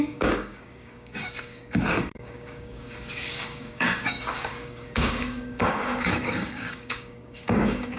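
Cleaver chopping raw turkey on a wooden chopping board: about six sharp, irregular chops a second or two apart, with rubbing and handling noise of the meat between them.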